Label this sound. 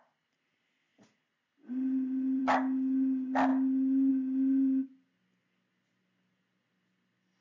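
bottle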